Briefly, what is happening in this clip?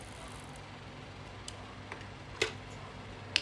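Small metal hand tools and brass parts being put down and picked up on a workbench: a few separate sharp clicks and clinks.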